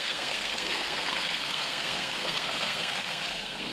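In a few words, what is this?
stream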